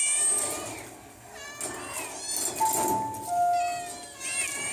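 Caged cats meowing loudly and repeatedly, starting with a long, high meow and followed by several more. About three seconds in, a steady two-note tone sounds: a higher note, then a lower one.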